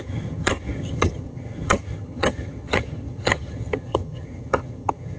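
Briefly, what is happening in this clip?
Oerla OLK-033RD fixed-blade knife, 420HC steel, chopping into a small piece of hard wood.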